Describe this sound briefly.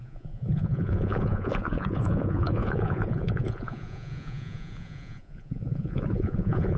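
Scuba diver breathing through a regulator underwater.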